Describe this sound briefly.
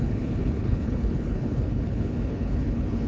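Steady road and engine noise heard from inside a car's cabin cruising at highway speed, about 54 mph.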